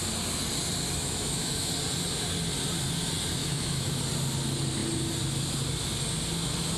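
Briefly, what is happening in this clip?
Compressed-air gravity-feed spray gun hissing steadily as it sprays paint onto a refrigerator panel, with a steady low hum underneath.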